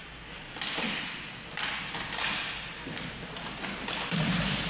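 Inline hockey play: sharp knocks of sticks and puck in irregular succession, with a heavier thud about four seconds in.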